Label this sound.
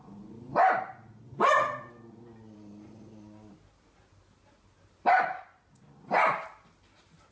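dog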